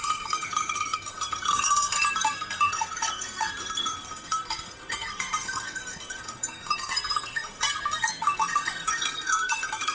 Flumet, France - Goats and bells
Powerful white noise of the Arrondine river, walking with the friendly goats and their bells.